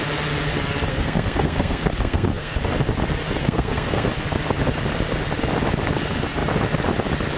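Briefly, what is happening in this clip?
Multirotor drone's electric motors and propellers whirring, heard from its onboard camera.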